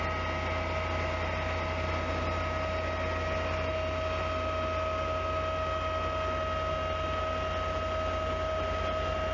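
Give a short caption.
SNCF CC 72100 diesel locomotive idling at a standstill.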